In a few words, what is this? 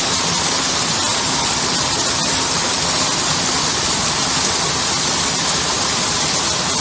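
waterfall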